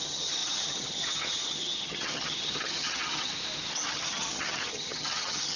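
Steady hiss of gas flowing through an infant ventilator's breathing circuit, with a steady high-pitched tone over it and a few faint clicks.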